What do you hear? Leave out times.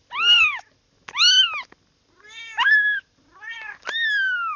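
Very young kitten meowing over and over, thin high-pitched cries that each rise and fall in pitch, calling for its mother.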